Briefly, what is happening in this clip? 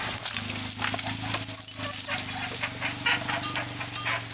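Dry leaf litter crackling under the feet of working Asian elephants walking through forest, over a steady high-pitched drone.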